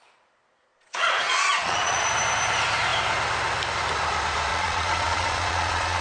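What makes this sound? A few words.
motorcycle engine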